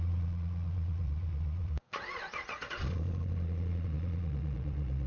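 6.2-litre LS3 V8 in a Jeep Wrangler JK, through a Magnaflow exhaust, running steadily just after starting. It breaks off sharply about two seconds in, and after a short stretch of lighter cranking-like sound the engine fires again about three seconds in and settles into a steady idle.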